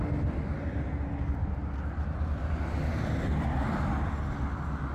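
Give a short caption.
Road traffic.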